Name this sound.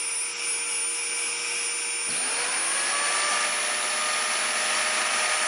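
circular saw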